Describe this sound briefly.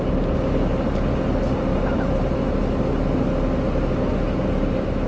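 A pressure-cooker IED detonating.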